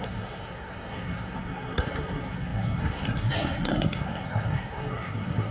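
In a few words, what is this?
computer keyboard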